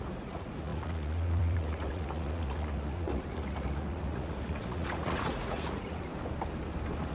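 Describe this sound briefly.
Wind buffeting the microphone in a steady low rumble, over choppy sea water lapping around a fishing kayak.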